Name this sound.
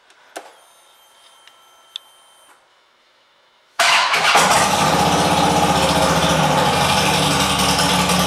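motorcycle engine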